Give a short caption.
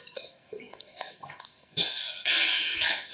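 A person drinking water from a glass with small swallowing sounds.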